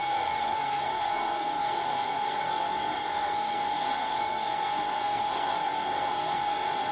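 Wire feed motor of a Hồng Ký HK 416 MIG welder running steadily with the inch button held, pushing welding wire through a 5 m MIG torch lead. A steady, even whine.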